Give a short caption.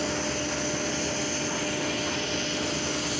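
Large cooling fans of an air-cooled steam condenser running at a power plant, with the plant's machinery noise around them. It is a loud, steady, even noise with a constant low hum and a high whine, unchanged throughout.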